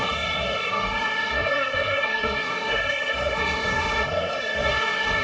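Fire engine siren sounding steady tones that step back and forth in pitch, over a pulsing low throb.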